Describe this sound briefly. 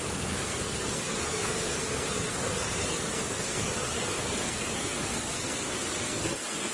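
Steady, loud rush of a waterfall and a fast-flowing mountain stream.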